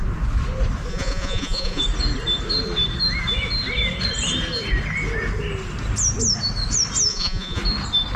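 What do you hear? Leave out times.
Songbirds singing: runs of quick, high, falling whistles and rows of short, evenly spaced notes, over a steady low rumble.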